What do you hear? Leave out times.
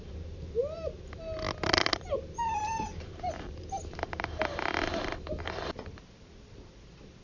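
A puppy whining in a string of short, high cries that rise and fall in pitch.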